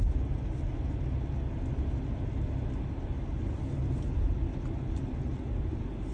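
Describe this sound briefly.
Steady low rumble of road and engine noise heard from inside a moving car's cabin.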